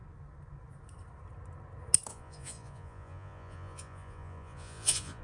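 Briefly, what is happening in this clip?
Costume jewellery clinking and rattling as a plastic bangle is worked free of a tangle of beads and chains: scattered small clicks.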